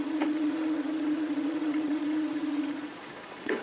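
A steady, low, pure test tone from the Admiral 20B1 television's speaker, reproducing the test generator's audio. It stops a little past three seconds in, and a single click follows.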